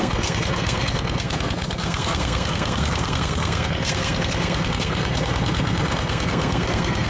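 Miniature cement mixer running with a steady, rapid engine-like chugging as its drum turns and tips to pour concrete, starting about a third of half a second in.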